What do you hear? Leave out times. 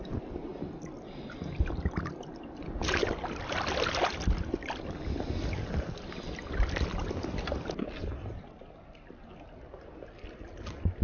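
River water trickling and flowing.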